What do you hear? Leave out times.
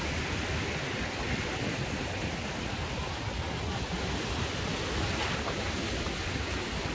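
Small waves breaking and washing up the sand: a steady rush of surf, with indistinct voices of beachgoers mixed in.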